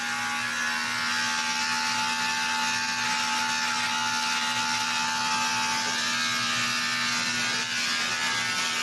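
Electric hair clippers running with a steady buzz as they are worked over the scalp, taking the short stubble down close to the skin.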